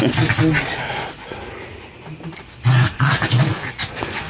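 Yorkshire terrier growling in play while roughhousing with a person's hand, in two short bouts: one at the start and another about three seconds in.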